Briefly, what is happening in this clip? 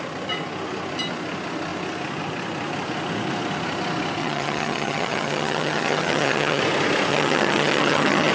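Heavy-vehicle traffic noise on a slushy highway: a semi truck's diesel engine running close by.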